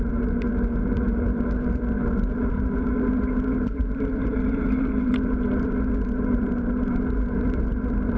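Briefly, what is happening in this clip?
Wind and tyre noise from riding a mountain bike on a wet paved trail, picked up by a GoPro in its housing.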